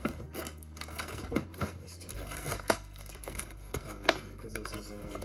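Stiff clear plastic blister tray handled by hand, giving irregular clicks, taps and crackles, with sharper snaps about two and a half and four seconds in.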